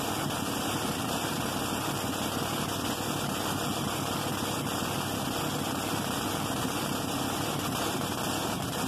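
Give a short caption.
Supercharged V8 engine of a mini modified pulling tractor, running at a steady idle through short open headers on its first fire-up. The sound is loud and even, with no revving.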